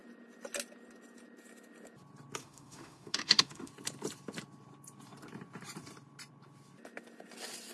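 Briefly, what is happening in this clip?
Coarse dishwasher salt granules being scraped and poked through a plastic funnel into a dishwasher's salt reservoir with a utensil: gritty scraping with irregular sharp clicks and taps.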